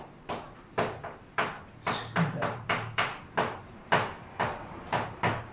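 Chalk writing on a blackboard: a quick series of sharp taps and short scrapes, one for each stroke of the characters, about three a second.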